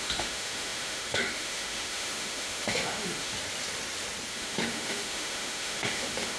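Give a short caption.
Long-handled shovel scraping and striking dry, stony soil.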